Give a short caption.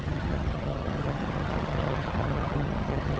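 City street traffic: cars and other vehicles going by, with a steady low rumble.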